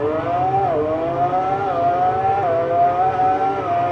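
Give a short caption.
Twin-turbo Lamborghini Aventador's V12 engine heard from inside the cabin under hard acceleration.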